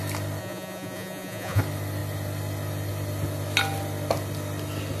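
A serving spoon clicking a few times against a white glass dish as curry is spooned into it, the loudest click nearly four seconds in with a brief ring after it. A steady low hum runs underneath.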